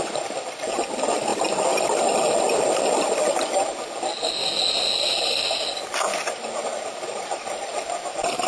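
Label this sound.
diver bubbles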